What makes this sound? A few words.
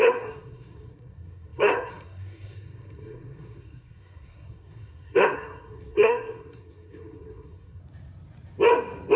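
dog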